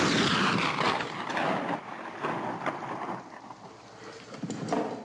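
Vehicles arriving outside: a sudden loud rushing of engines and tyres that slowly fades, then swells again briefly near the end.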